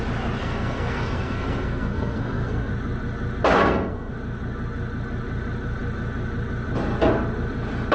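Metal loading ramp being pulled down off the tail of a flatbed trailer: a loud ringing metal clang about three and a half seconds in, then two more clanks near the end. An engine idles steadily underneath.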